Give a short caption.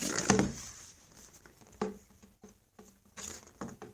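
A cat moving about inside a cardboard box.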